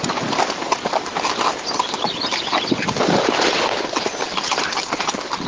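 Horse hooves clip-clopping on stony ground as horses are ridden, an uneven run of hoof knocks.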